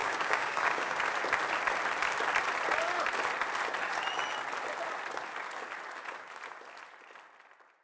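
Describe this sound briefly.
Concert audience applauding steadily, a dense crackle of many hands clapping.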